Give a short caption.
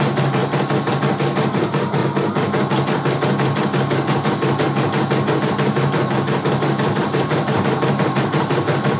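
CNY E900 computerized embroidery machine stitching a design: the needle running in a rapid, even rhythm of strokes over a steady motor hum.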